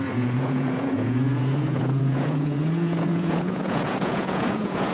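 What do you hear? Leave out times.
A race car's engine heard from inside the cabin, revving up and down as the car laps a wet oval, under a steady hiss of tyre spray and wind.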